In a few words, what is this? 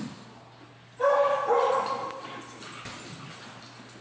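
dog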